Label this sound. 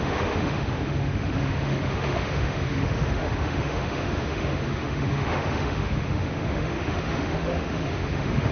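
waves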